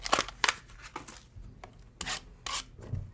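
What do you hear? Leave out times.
Trading-card boxes being unwrapped and opened by hand: tearing of wrapping and cardboard, with rubbing and scraping as the boxes and a foil-wrapped pack are handled, in a string of short rips and clicks.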